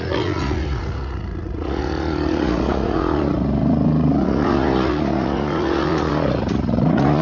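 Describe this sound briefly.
Honda XR 250's single-cylinder four-stroke engine revving up and down while the enduro bike rides a trail.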